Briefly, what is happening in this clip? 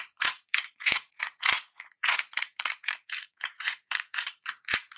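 Pink salt being ground from a hand-twisted salt grinder.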